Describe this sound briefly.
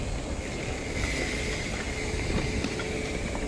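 Trek Marlin 6 Gen 3 mountain bike ridden along a dirt trail: a steady low rumble of tyres and wind, with scattered clicks and rattles.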